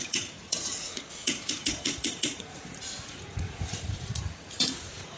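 A wire-mesh frying skimmer tapped against the metal rims of a kadhai and a steel tray, shaking off oil and freshly fried besan pakoras. It gives sharp metallic clicks: a few near the start, a quick run of six in the middle and one more near the end.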